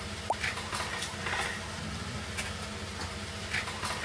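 A steady low hum with faint scattered clicks, cut by one short, rising squeak about half a second in.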